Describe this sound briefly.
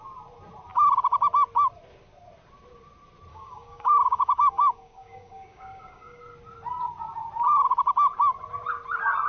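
Zebra dove (perkutut) cooing.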